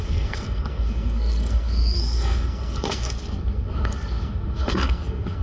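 Rumble of a phone being moved about, with a few sharp clicks and a single short, high, rising squeak about two seconds in.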